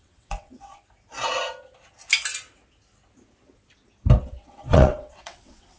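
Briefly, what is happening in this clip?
Sheet-metal parts of a handmade model car body being handled on a workbench: scattered clinks and knocks.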